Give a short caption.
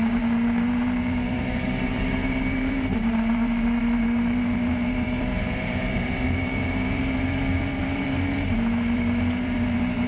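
Peugeot 208 R2 rally car's 1.6-litre four-cylinder engine at full throttle, heard from inside the cabin.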